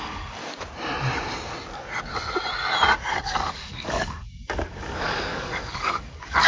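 Heavy, irregular panting breaths, with soft rustling.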